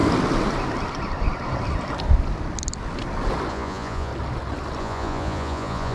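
Sea surf washing steadily, with a few brief clicks about two and a half seconds in.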